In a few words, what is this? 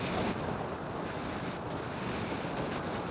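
wind noise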